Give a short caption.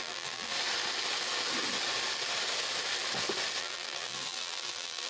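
Tomato and onion sauce sizzling in a nonstick wok over medium heat, a steady hiss.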